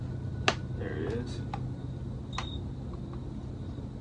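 A few sharp clicks and taps of chainsaw parts and tools being handled during a teardown, the loudest one under a second in. There is a short high beep about two and a half seconds in, over a steady low hum.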